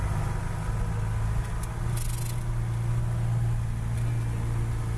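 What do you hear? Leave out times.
A vehicle's engine running steadily at low speed, heard from inside the cab while driving on a rough dirt road.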